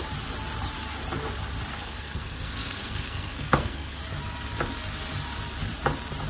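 Frozen minced onion and whole spices sizzling steadily in hot oil in a frying pan as they are stirred with a wooden spatula, which knocks sharply against the pan a few times in the second half.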